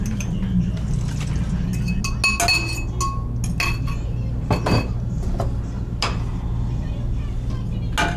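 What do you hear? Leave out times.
Cooking utensil clinking against a bowl and a pot in scattered sharp knocks with a short ring.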